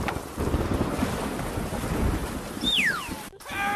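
Uneven wind noise buffeting the microphone outdoors, strongest in the low end, with a short falling whistle about three seconds in.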